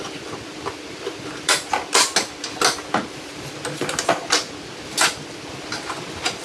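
Irregular clicks and knocks of a metal chop saw being handled and shifted on its stand, with a cluster of sharp knocks about one and a half to two and a half seconds in and a few more later.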